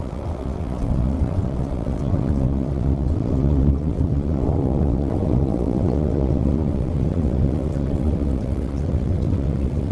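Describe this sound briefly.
Heavy rain and rushing floodwater: a steady, loud rushing noise with a deep rumble.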